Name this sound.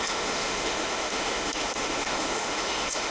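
grilled meat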